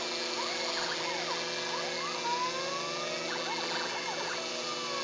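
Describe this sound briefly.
Homebuilt CNC router's stepper motors whining in pitches that repeatedly rise and fall as the axes speed up and slow down, over a steady mechanical hum.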